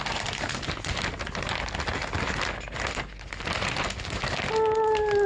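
Plastic pancake-mix packaging crinkling and rustling as it is handled and opened, in uneven bursts. Near the end, a short held vocal sound slides downward in pitch.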